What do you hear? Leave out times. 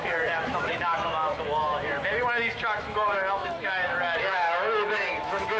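People talking throughout, with derby truck engines running underneath.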